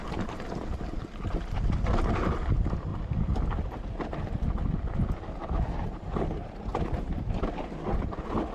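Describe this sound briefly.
Electric mountain bike rolling fast down a rocky trail: tyres crunching over loose stones and the bike clattering and rattling over the bumps, irregular knocks without pause, under a steady low rumble.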